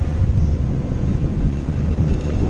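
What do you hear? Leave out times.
Steady wind buffeting an action camera's microphone while parasailing, a loud low rumble throughout.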